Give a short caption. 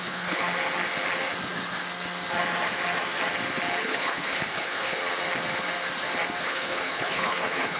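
Spindle of a 3040T desktop CNC router running steadily at 10,000 rpm while a 90° engraving bit cuts a vector pattern into an aluminium panel: a steady whine with a scratchy cutting noise that swells and fades several times as the bit moves between strokes.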